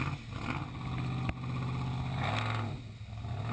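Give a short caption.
Chevy Blazer's engine running under load as the truck churns through mud.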